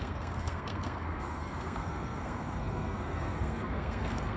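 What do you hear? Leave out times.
Aerosol spray paint can hissing as it is sprayed onto the steel side of a freight car, over a steady low rumble.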